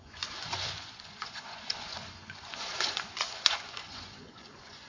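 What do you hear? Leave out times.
Dry dead conifer twigs and branches snapping and crackling, with rustling brush and footfalls, as a person pushes through a dense thicket. A few sharp snaps stand out.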